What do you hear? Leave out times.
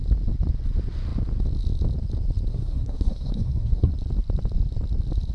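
Wind buffeting the microphone of an SJ1000 action camera on a road bike descending at speed, with a constant rapid rattling and knocking from road vibration shaking the camera on its homemade handlebar mount.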